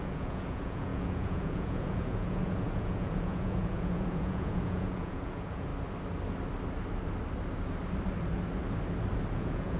cologne, melchiorstrasse, alte feuerwache, ausstellungshalle, lüftungsventilatoren
einschalten, an- und hochlaufen und abschalten der lüftungsventilatoren in der ausstellungshalle
soundmap nrw:
topographic field recordings, social ambiences
2 August, 00:28